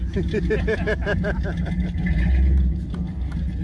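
Rambler American station wagon's engine running low as the car drives slowly past, its rumble rising briefly about halfway through.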